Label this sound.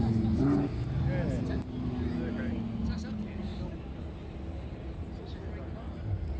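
car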